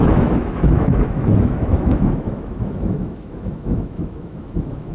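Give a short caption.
Two rolls of thunder over steady rain.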